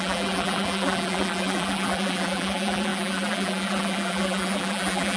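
Caterpillar D6R crawler bulldozer's diesel engine running at a steady, unchanging pitch.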